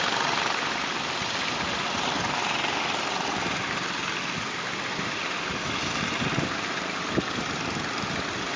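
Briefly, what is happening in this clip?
Heavy surf breaking on a beach as a steady rush of waves, with a fishing boat's engine running under it and a few short knocks.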